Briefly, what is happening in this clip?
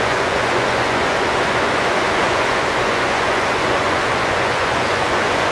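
Boeing 767-300 jet engines running at idle thrust as the airliner taxis: a steady rushing noise with a low hum beneath it.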